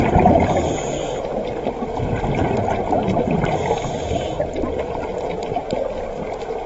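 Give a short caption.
Underwater sound through a camera housing.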